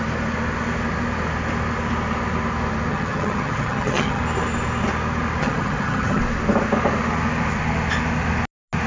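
Ice maker machine running with a steady low hum and hiss, with a few light knocks and clicks around the middle. The sound cuts out briefly near the end.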